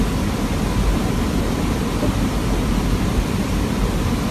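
A steady, even hiss with a low rumble underneath, unchanging throughout, with no distinct sounds standing out from it.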